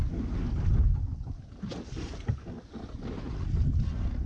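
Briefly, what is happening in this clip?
Wind buffeting a GoPro action camera's microphone in uneven gusts, a low rumble that surges several times, over a steady wash of noise typical of being out on a boat.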